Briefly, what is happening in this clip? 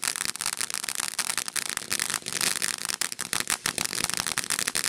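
World Class Fireworks 'Reflection' ground fountain burning, giving off a steady hiss of spraying sparks.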